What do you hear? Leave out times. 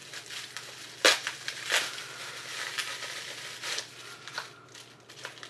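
Packaging crinkling and crackling as a cosmetics product is unwrapped and taken out of its bag by hand.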